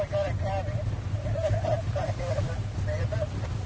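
Small boat's outboard motor running with a steady low drone, under indistinct talk from people aboard.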